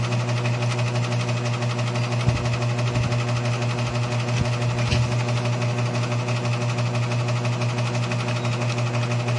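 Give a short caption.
A steady low electric motor hum, with a few faint clicks as small phone parts are handled.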